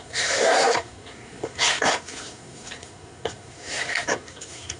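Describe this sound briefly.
Metal putty knife spreading and scraping filler paste over a wooden cabinet top.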